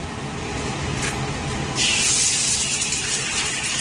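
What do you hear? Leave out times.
An egg cracked against the edge of a hot wok, a few sharp taps.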